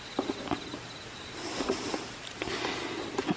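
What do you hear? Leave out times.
Scattered light clicks and rustles of steel wire cable, coil spring and aluminium crimp sleeves being handled with gloved hands while a boar foot-snare is repaired.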